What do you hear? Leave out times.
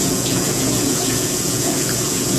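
A steady, even hiss, with a few faint soft clicks from chewing pizza.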